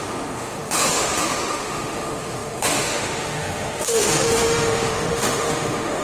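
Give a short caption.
A badminton rally.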